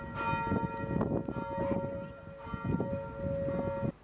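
Church bells ringing, struck again and again so their tones overlap and hang on.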